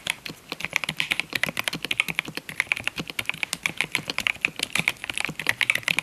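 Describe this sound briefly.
Typing on a FancyAlice66 mechanical keyboard with stock pre-lubed Gateron North Pole linear switches, lubed screw-in stabilizers and transparent PC keycaps: a fast, continuous run of keystrokes with a few short pauses.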